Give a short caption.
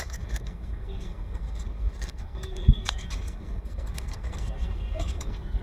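Stiff craft paper being handled as a folded pop-up card is opened and closed: light crinkling and ticking.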